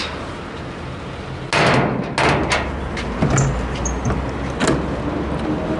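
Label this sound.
knocks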